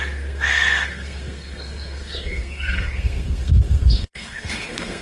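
A bird calling outdoors: two calls about a second apart near the start and fainter calls a couple of seconds later, over a low wind rumble on the microphone. A few low bumps of handling noise come near the middle, then the sound drops out for a moment.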